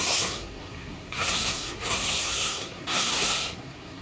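L'Oréal Elnett aerosol hairspray sprayed onto hair in short hissing bursts, about four in the span, each lasting around half a second to a second.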